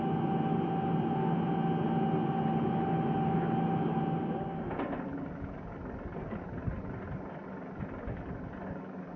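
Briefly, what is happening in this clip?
Ski tow's bullwheel station machinery running.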